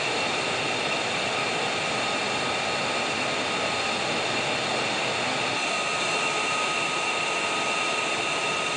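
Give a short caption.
Fighter jet engines idling on the ground: a steady high-pitched whine over a rush of noise.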